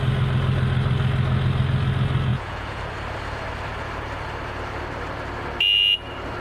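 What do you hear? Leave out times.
Diesel engine of a heavy multi-axle missile launcher truck running, its steady low hum shifting in pitch and loudness at several points.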